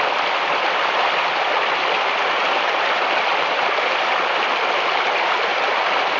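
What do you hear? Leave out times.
Small shallow stream running over rocks: a steady rush of flowing water.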